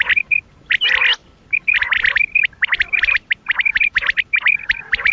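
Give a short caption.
Common quail calling: many short, sharp call notes follow one another in quick succession without a break.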